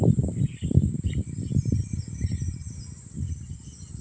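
Outdoor ambience: a steady high drone of crickets or similar insects, with a few faint bird chirps. Under it runs an uneven low rumble, like wind buffeting the microphone, loudest at the start and fading away.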